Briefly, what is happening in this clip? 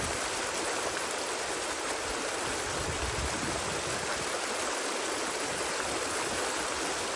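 Flowing water rushing steadily, an even, unbroken noise, with a few brief low rumbles here and there.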